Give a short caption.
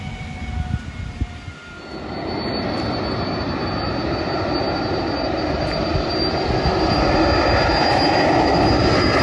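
Private jets' turbine engines.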